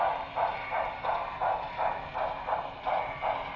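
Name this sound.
model locomotive sound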